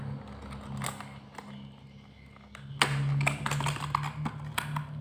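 Clear plastic lure packaging being handled and opened: crinkling and clicking of the plastic packet and case, sparse at first, then a dense run of sharp crackles from about three seconds in.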